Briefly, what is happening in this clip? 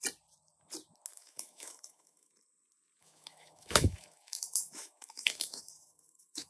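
Hands kneading and squishing a large soft, glossy slime mixed with small beads: irregular crackling clicks and wet pops.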